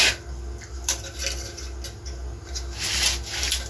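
Hands handling an emptied 12-inch speaker frame on a workbench: a sharp knock just after the start, then a few lighter clicks and rustles.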